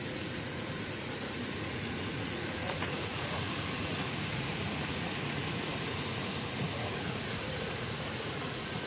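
Steady hiss of steam venting from a 1.5-inch-scale live-steam locomotive, over the low rumble of a miniature train running on 7.5-inch-gauge track.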